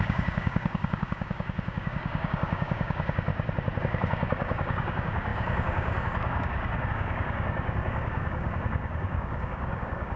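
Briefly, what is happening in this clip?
Boeing CH-47F Chinook tandem-rotor helicopter climbing away after takeoff. Its rotors beat in a rapid, even chop over a steady high turbine whine, slowly fading as it moves off.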